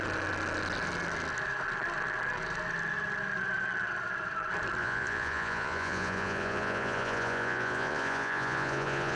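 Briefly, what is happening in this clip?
Motorcycle engine heard from the rider's onboard camera.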